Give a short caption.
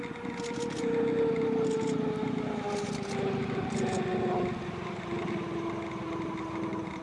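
A racing motorcycle running at speed: a loud, steady tone over a rushing noise.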